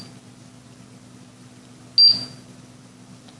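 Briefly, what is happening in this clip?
An Escornabot robot running its programmed sequence.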